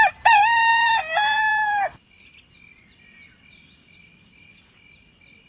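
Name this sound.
rooster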